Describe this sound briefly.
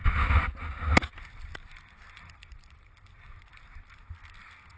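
Rustling and scraping noise from a helmet-mounted action camera as a skier moves about in the snow.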